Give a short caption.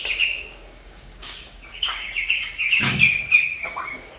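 A flock of ducklings peeping constantly, many high chirps overlapping. A few short splashes of water.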